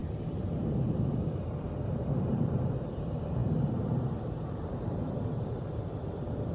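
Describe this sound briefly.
Car wash air dryers running: electric-motor centrifugal blowers give a loud, steady roar of rushing air, heard from inside the car. The roar swells somewhat in the later part.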